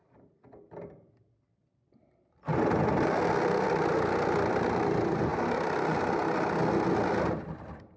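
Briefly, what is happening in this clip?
Electric power tool cutting metal.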